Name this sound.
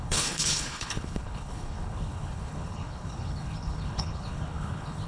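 rifle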